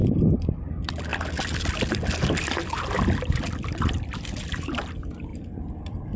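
A small hooked fish splashing and thrashing at the water's surface beside a kayak as it is hand-lined up to the side, in crackly bursts of splashes from about a second in, with another burst near the end. A low rumble comes first.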